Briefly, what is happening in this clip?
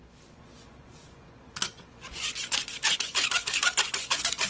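A multi-blade straight-razor scraping tool drawn back and forth across a granite slab, shaving cured UV stone-repair adhesive down level with the stone: a continuous dry scraping.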